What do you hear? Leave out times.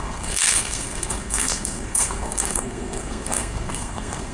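Close-up chewing and crunching of flaky puff-pastry aloo patty, with sharp crackling bites at irregular moments.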